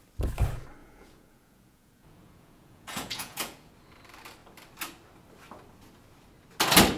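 A door latch clicking and a heavy door banging, the bang the loudest sound, about six and a half seconds in. A dull thump comes about half a second in.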